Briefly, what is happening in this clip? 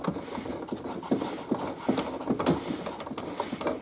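Irregular metallic clicking and scraping of hand work on a mini split's copper refrigerant line connection: a flare nut being threaded on and tightened.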